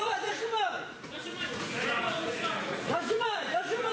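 Several men shouting at once at ringside during a boxing bout, their voices overlapping so that no words stand out.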